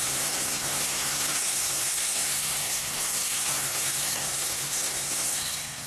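Chilli chicken gravy sizzling and hissing steadily in a hot aluminium kadai as it is stirred with a steel spatula.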